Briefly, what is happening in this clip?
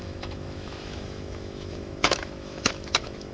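Scattered light clicks and knocks as a mangrove snapper and a fish-measuring ruler are handled on a sit-on-top kayak, over a faint steady low hum.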